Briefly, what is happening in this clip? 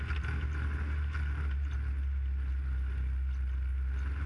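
Arctic Cat snowmobile engine running under way on the trail, a steady low drone whose note rises and falls a few times with the throttle.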